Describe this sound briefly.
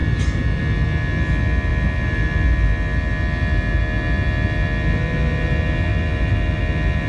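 Airbus A319 jet engines at take-off thrust, heard from inside the cabin over the wing: a loud, steady low rumble with a high steady whine, through the take-off roll and lift-off.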